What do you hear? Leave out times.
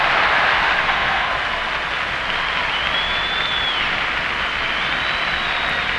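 Concert audience applauding on a 1938 live recording, with high rising-and-falling whistles breaking through the clapping again and again.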